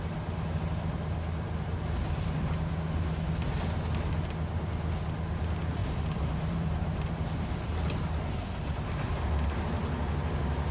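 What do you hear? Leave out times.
Scania L94UB single-decker bus heard from inside the passenger saloon while under way: a steady low engine drone mixed with road noise and light clicks and rattles.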